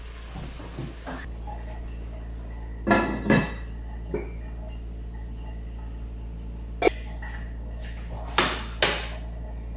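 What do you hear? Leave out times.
Metal pots, a pot lid and serving utensils clattering and clinking in kitchen handling.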